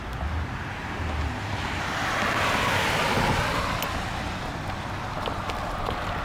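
Wind buffeting the microphone of a camera carried on a moving bicycle, with the tyre hiss of a vehicle passing on the street swelling to a peak and fading away around the middle. There is a brief knock near the end.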